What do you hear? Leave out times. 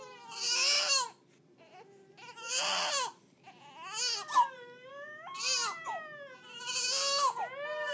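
A toddler girl and a newborn baby crying and screaming at the same time.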